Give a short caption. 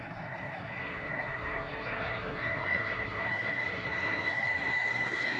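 Boeing 747-400 freighter on final approach, the noise of its four jet engines growing steadily louder as it nears.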